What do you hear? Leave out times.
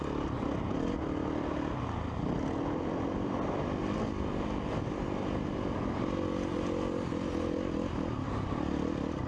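Motocross bike engine heard from on board, revving up and dropping back over and over as it is ridden hard around a dirt track.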